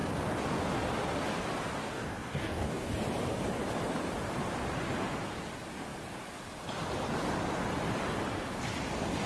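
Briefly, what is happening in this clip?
Ocean surf washing onto a shore, swelling and easing back in slow waves.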